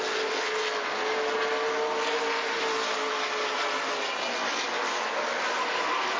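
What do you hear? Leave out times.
Race car engines running on the track, their pitch rising and falling again and again as the cars accelerate and lift.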